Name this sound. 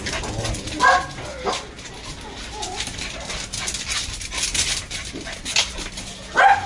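dog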